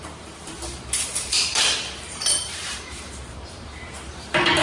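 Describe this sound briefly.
Short bursts of metal clinking and tapping from cabinet handle hardware being handled against a laminated kitchen cabinet door.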